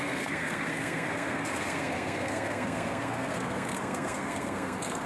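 Steady rushing noise of riding along on bicycles over a paved path, with a car driving past on the road alongside.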